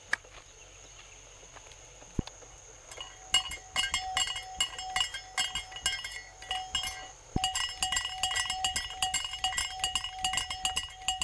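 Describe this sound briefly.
A hand cowbell clipped to a running Holmes stand fan's head clanking in rapid, ringing strikes, in two spells.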